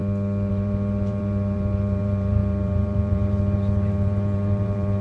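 Class 317 electric multiple unit's traction equipment heard from inside the carriage: a loud, steady drone of several held tones, growing a little stronger about halfway through.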